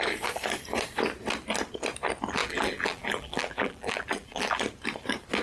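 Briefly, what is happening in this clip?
Close-miked chewing of fish roe: a dense run of rapid small crackles and pops as the eggs burst in the mouth.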